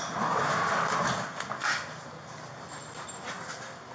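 Rustling and handling noise from gear rubbing close to a body-worn camera's microphone as the officer moves, with two sharp knocks, about a second in and just before two seconds. It quiets down after that.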